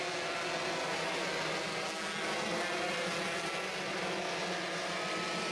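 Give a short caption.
Several 125cc winged micro sprint cars racing, their engines a continuous loud drone whose pitch rises and falls as the cars come past.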